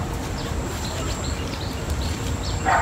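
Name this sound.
dog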